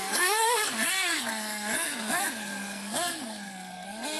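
Small two-stroke glow-fuel engine of a nitro RC buggy idling with a steady buzz, blipped about six times in quick throttle stabs, its pitch shooting up and dropping straight back each time; the biggest rev comes about half a second in.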